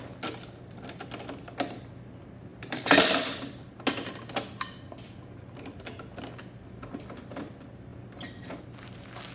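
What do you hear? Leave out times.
Hard plastic clicks, clacks and knocks as a Bruder toy garbage truck and its toy bins are handled by hand, scattered irregularly.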